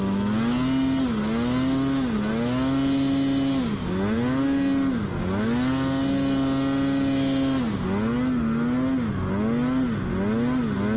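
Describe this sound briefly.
Snowmobile engine revving up and down over and over under throttle.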